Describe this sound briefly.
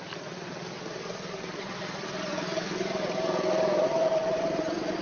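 A motor vehicle engine running with a steady hum.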